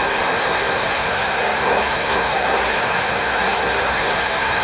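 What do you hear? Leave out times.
Handheld electric heat gun running steadily, a fan rush with a low motor hum underneath, shrinking heat-shrink tubing over crimped wire splices.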